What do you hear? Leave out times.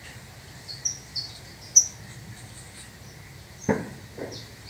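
Small birds chirping faintly in short, high chirps.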